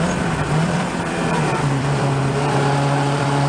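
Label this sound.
race car engine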